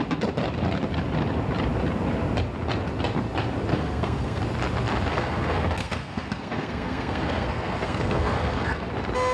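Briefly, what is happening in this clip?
Large fireworks display at close range: a continuous barrage of bangs and crackling over a heavy rumble.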